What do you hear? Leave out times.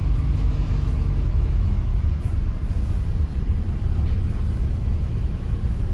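Steady low rumble of a bus engine and road noise, heard from on board the moving vehicle.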